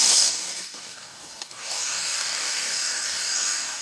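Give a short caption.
Redcat Piranha RC truck accelerating hard on pavement.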